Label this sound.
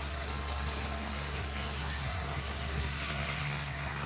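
tractor engine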